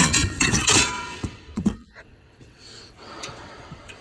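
Metal clinking and clanking as a new steel suspension arm is handled and lifted out of its cardboard box, with several sharp clinks in the first two seconds, some ringing briefly, and a few more near the end.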